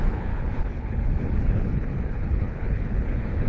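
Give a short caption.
Strong wind rushing and buffeting over the microphone of a camera on an electric bike moving at road speed. It makes a steady, rough rumble, with road noise under it.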